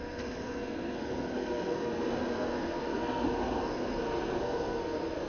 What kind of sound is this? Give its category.
Soundscapes > Urban